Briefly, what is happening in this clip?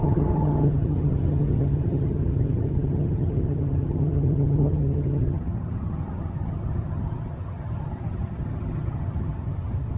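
Mercedes-AMG C43's twin-turbo V6 engine and exhaust heard from inside the cabin while driving: the engine pulls with rising pitch through a gear, drops sharply at an upshift, settles quieter for a stretch.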